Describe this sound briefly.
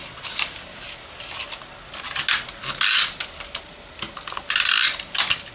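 Small pieces of cardstock and patterned paper being handled and pressed down on a craft mat: scattered light taps and rustles.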